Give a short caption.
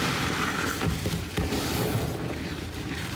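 Wet sponges loaded with thick, foamy cleanser-and-grout paste, squeezed and kneaded by gloved hands against a stainless steel sink.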